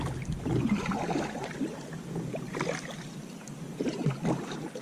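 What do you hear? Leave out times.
Kayak paddle strokes.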